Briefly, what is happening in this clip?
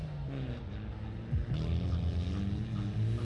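Mitsubishi Lancer Evolution rally car's turbocharged four-cylinder engine revving hard through gear changes on a dirt track, its pitch climbing and dropping again and again.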